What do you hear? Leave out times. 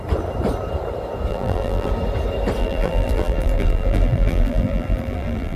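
Vossloh Euro 4000 diesel-electric locomotive, with its two-stroke EMD V16 engine, passing close by: a deep engine rumble with a steady high tone over it and sharp wheel clicks over rail joints.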